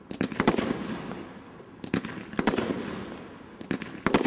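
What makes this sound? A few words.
firework barrage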